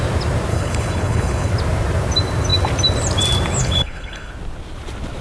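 Outdoor background noise, a steady low rumble, with a few short high bird chirps near the middle. The noise drops out abruptly about three and a half seconds in, leaving a much quieter background.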